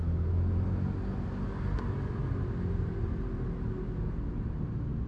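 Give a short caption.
Steady low rumble of outdoor background noise, like road traffic, with no distinct events.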